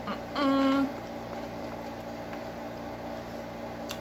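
A short, level-pitched hummed "mm" about half a second in, as of someone tasting food, then a steady low room hum with a single faint click near the end.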